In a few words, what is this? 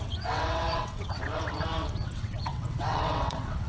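duckling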